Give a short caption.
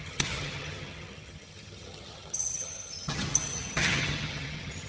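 Basketball bouncing on a wooden gym floor, each bounce echoing in the hall.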